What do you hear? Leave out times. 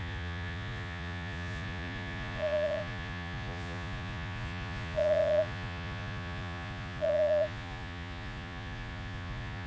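A Ram's 3.0-litre V6 turbodiesel running at low speed, heard from inside the cab as the truck creeps along.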